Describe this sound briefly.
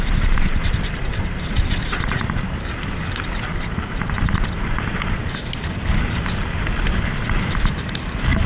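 Mountain bike riding fast down a dirt trail: wind rumble on the microphone and tyre noise over the dirt.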